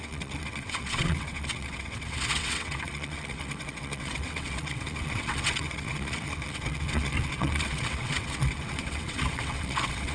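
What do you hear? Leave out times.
Flat-bottom boat running fast under outboard power, heard close to the hull at the waterline: rushing water and spray against the hull over the motor's drone.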